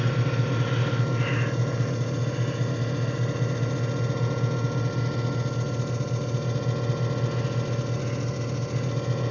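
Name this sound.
disc repair machine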